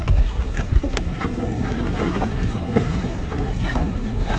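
Wind buffeting the microphone and water lapping against a boat, with small scattered clicks and a steady hum that sets in about one and a half seconds in.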